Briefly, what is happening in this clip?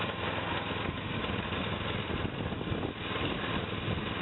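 Kohler 6.5 HP single-cylinder petrol engine on a concrete kerbing machine running steadily under load as it extrudes a concrete kerb, with a few short knocks along the way.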